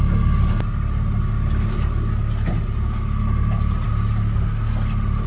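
Boat engine running steadily: a constant low hum with a thin, steady whine above it.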